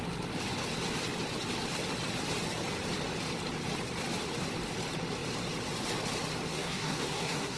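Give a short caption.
Heavy rain hitting a car's roof and windshield, heard from inside the cabin, mixed with tyre and road noise at highway speed: a steady, loud hiss.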